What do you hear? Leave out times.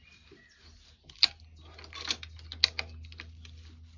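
Motorcycle drive chain clinking and rattling as its links are worked by hand onto the steel rear sprocket. It comes as irregular runs of sharp metallic clicks.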